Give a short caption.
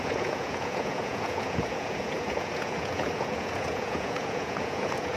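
Steady rain and a flowing river together making an even hiss of water.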